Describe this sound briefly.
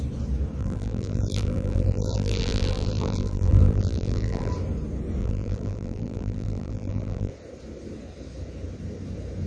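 Pages of a Bible being leafed through.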